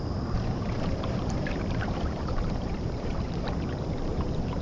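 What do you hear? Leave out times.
A kayak moving through calm water, with water splashing and lapping at the hull and scattered small clicks and knocks from the boat.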